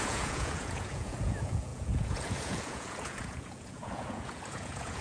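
Small sea waves washing against shoreline rocks, with wind rumbling on the microphone and a stronger gust about two seconds in.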